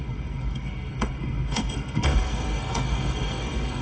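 Switch clicks, the loudest just under two seconds in with a few quick ones after it and another near three seconds. Then the power sunroof's electric motor runs with a faint steady whine as the sunshade slides back.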